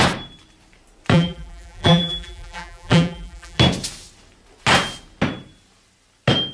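Heavy hammer blows on a glowing billet of steel on an anvil, about nine strikes at roughly one a second, several leaving a short high ring.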